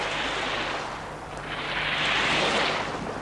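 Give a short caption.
Surf washing onto a sandy beach.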